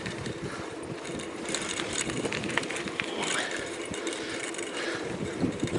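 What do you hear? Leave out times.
Bicycle being ridden on a tarmac lane: a steady tyre and drivetrain hum, with scattered rattles and clicks from the bike over the road surface.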